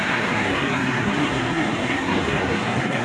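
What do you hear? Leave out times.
Steady, loud rushing roar of a huayco, a torrent of mud and water carrying debris, with no distinct events.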